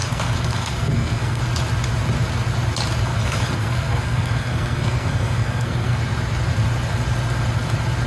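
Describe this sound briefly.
Food sizzling in a frying pan over a steady low hum.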